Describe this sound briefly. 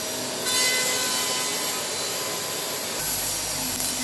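A CNC router's 3.2 kW spindle surfacing a wood slab. The cutter makes a steady cutting noise over a few steady tones, with dust extraction drawing through the brush shoe.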